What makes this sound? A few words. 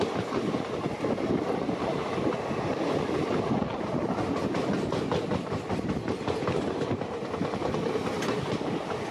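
train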